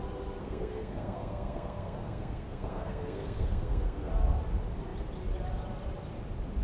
Saldutiškis, Lithuania, little town festival
recorded from the distance not so far from the flags plopping in the wind